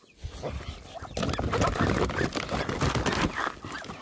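A plastic crate clattering and scraping on gravelly ground as it is brought down over a Muscovy duck, a dense run of rustles and small knocks that starts about a second in and eases near the end.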